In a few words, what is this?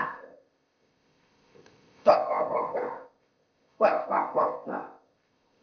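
dog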